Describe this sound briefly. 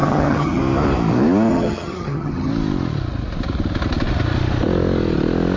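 Yamaha YZ250F's four-stroke single-cylinder engine, heard on board as it is ridden hard, revving up and backing off again and again as the throttle is opened and closed.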